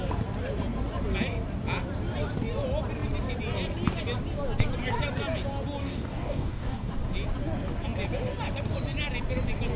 Clement Clarke Moore Park, Elmhurst, Queens, NY, USA - Clement Clarke Moore Park
Overcast day at the park. A good amount of physical and social activity by park goers. I was recording at a central bench at 120 degree angle pointing toward the basketball courts. The bench mid way through gets hit with volley ball and thus the low bass hit. Using a zoom H4n.
13 July 2013